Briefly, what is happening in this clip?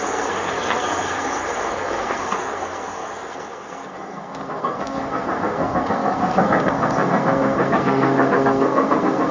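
Steam locomotive working towards the listener under steam.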